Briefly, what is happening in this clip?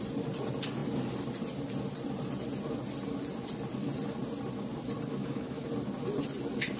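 Wood fire burning with a steady low roar of flames and continual light crackling.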